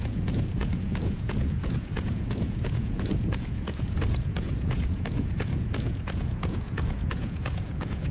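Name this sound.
footsteps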